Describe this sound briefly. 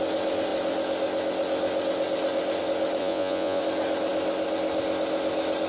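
Pneumatic paint spray gun hissing steadily as it sprays, over the steady hum of the air compressor feeding it.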